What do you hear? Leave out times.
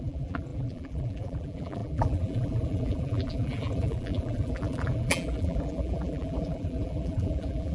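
Pot of chicken noodle soup simmering on an electric stovetop with fine crackly bubbling, while a ladle stirs it and knocks against the pot a few times. A steady low hum runs underneath.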